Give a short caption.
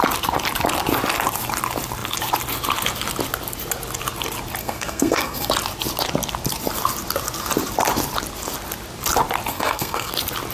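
A dog chewing and crunching mouthfuls of stir-fried meat, with a continuous, irregular run of sharp crunches, bites and mouth clicks.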